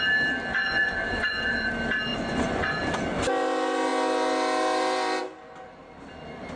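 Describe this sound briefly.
Norfolk Southern SD70ACE diesel locomotive sounding its air horn in the long, long, short, long grade-crossing pattern as it approaches.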